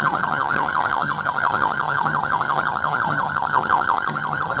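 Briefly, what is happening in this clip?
Emergency-vehicle siren sounding a fast yelp.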